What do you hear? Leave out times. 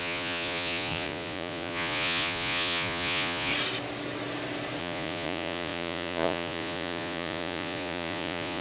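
Handheld steam cleaner hissing steam through a brush nozzle and scrubbing a cloth car seat in quick back-and-forth strokes, over a steady machine hum.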